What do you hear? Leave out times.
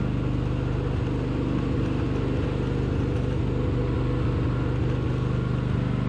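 Kohler Courage engine of a Toro LX460 lawn tractor running at a steady pitch while the tractor is driven along.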